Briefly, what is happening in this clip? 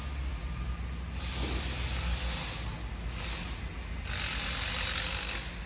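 City street traffic on wet pavement.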